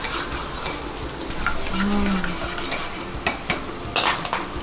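Hot oil with small chopped bits sizzling in a pot while a plastic spoon stirs and scrapes it, with a few sharp clicks of the spoon against the pot, the loudest about three and a half seconds in.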